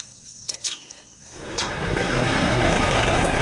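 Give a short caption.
Crickets chirping under scattered sharp clicks and knocks.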